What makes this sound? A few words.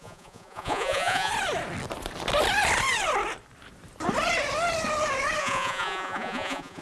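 zipper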